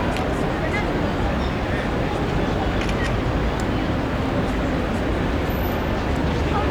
Soundscapes > Urban
AMB Barcelona, Spain busy street, tourist, traffic LR
Barcelona, busy square with tourists, locals and traffic. You can hear someone taking a picture near by and a dove flying away
ambience, barcelona, birds, cars, city, doves, field-recording, people, square, street, traffic